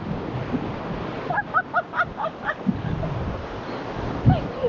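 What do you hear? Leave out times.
Whitewater of a river rapid rushing steadily around an inflatable raft, with wind on the microphone.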